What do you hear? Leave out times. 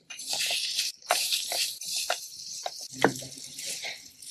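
Puffed grains for a miniature gangjeong being worked by hand in a tiny pan or bowl.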